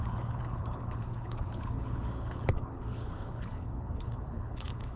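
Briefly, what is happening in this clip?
Small clicks and scraping handling noise from hands working a Piscifun Alloy M baitcasting reel.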